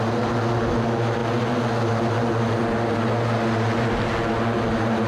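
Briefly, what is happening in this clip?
Eight electric propellers of the SkyDrive SD-03 flying car running in hover: a steady, loud propeller hum made of several stacked pitched tones.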